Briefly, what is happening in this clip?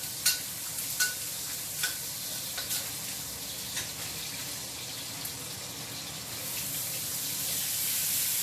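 A metal spatula clinking and scraping against a steel wok in a row of sharp clicks.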